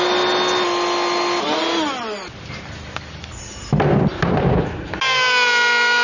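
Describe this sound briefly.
A power tool runs at a steady high pitch.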